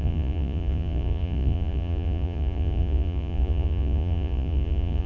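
Steady low rumble of a moving passenger train, heard from on board.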